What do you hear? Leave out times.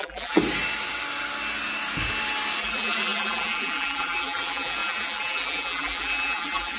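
Cordless drill spinning a rotary brush attachment against stair carpet: a steady whirr of the motor with the bristles scrubbing the pile, agitating heavily stained carpet during cleaning.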